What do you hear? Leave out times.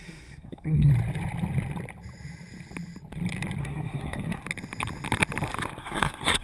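Scuba diver's breathing heard underwater through a sealed camera housing.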